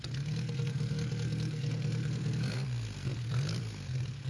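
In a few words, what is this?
motorcycle engine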